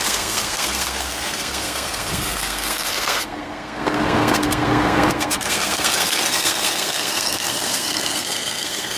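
Stick (arc) welding on mild steel: the electrode's arc crackles and sizzles steadily, breaks off briefly about three and a half seconds in, is struck again, and stops once more near the end.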